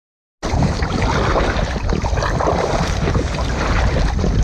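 Silent for about half a second, then wind rumbling on the microphone of a kayak-mounted camera, with water splashing and lapping around the kayak as it is paddled across choppy lake water.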